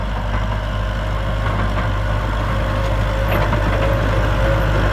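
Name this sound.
tractor engine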